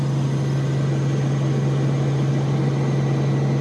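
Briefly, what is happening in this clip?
Light helicopter in cruising flight heard from inside the cabin: a steady low drone of engine and rotors that holds unchanged throughout.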